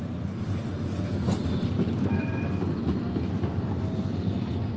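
A city tram rolling past: a low rumble of wheels on rail that swells and fades, with a sharp click about one and a half seconds in and a brief high squeal near the middle.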